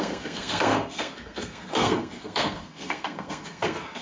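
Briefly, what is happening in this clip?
A hand tool scraping and rubbing against the bare sheet metal of a Datsun 521 truck cab in many quick, irregular strokes, while surface rust is cleaned off.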